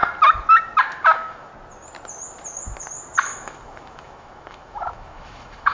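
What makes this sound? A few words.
turkey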